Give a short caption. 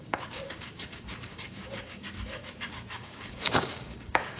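Yellow coloured pencil rubbing on paper in rapid back-and-forth strokes as a drawing is coloured in, with a few louder knocks.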